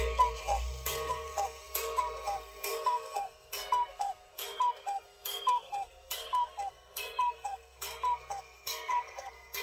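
Engstler one-day mechanical cuckoo clock calling the hour: its bellows pipes sound the two-note "cuckoo", a higher note then a lower one, about once a second and about a dozen times in a row. Each call begins with a sharp click from the mechanism.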